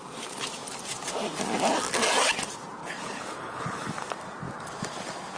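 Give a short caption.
Rustling, scuffing and rasping of clothing and rubber wellington boots being pulled on and shifted on gravel.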